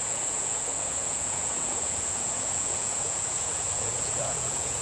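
Steady, high-pitched chorus of singing insects, over a soft, even rush of stream water.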